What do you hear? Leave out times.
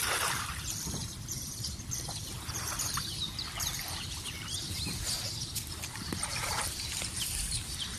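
Small birds chirping in the background, many short high calls.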